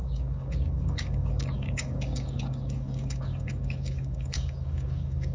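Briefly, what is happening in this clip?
A cat chewing and biting wet shredded meat from a plate, with irregular short, sharp chewing clicks. A steady low hum runs underneath.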